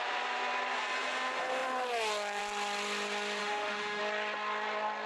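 MINI John Cooper Works WRC rally car, with a 1.6-litre turbocharged four-cylinder engine, passing at speed. Its engine note drops in pitch as it goes by about one and a half seconds in, then holds steady as it pulls away.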